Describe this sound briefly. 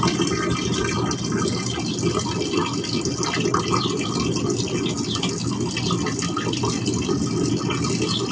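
A steady rushing noise, with faint, short, high-pitched cheeps from house finch nestlings begging to be fed.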